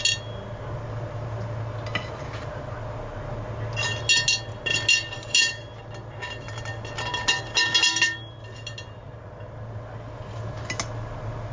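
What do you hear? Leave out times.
Light clinks and knocks of a metal wire rack against the glass bowl of a halogen oven as skewered grilled fish are lifted out: scattered single clicks.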